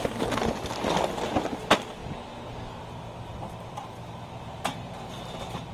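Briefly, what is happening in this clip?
Charcoal briquettes being poured out, a dense rattling clatter of pieces tumbling against each other.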